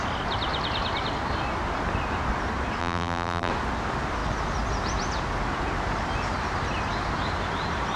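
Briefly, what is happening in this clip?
Steady rush of a flowing river, with small birds chirping now and then above it.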